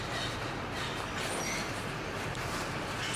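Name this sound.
bird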